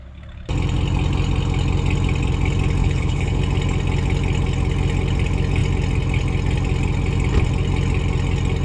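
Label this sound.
police siren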